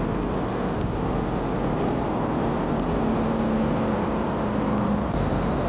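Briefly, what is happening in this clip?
Steady city street noise: road traffic rumble mixed with wind buffeting the microphone.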